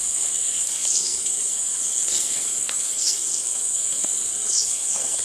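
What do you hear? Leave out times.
Steady high-pitched insect buzz, a continuous drone of crickets or similar insects.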